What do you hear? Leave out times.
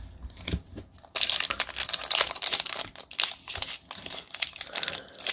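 Foil booster pack of Pokémon trading cards being torn open and crinkled by hand.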